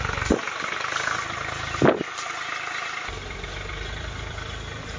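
A low, steady motor-like hum that drops away about half a second in and returns about three seconds later, with two brief short sounds in the gap.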